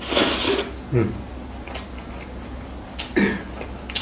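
A person slurping a mouthful of stir-fried spicy noodles, loudest about half a second in, then eating sounds with short mouth clicks and two brief hums.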